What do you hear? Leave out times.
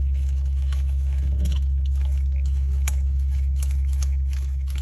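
Light metallic clicks and taps as the recoil spring, two-piece guide rod and slide of a Platypus 1911-style pistol are handled and fitted together by hand.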